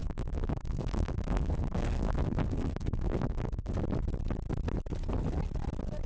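Loud, continuous rumbling of wind and road noise on the microphone of a camera riding on a moving bicycle trailer, heaviest in the lows, with a few brief dropouts.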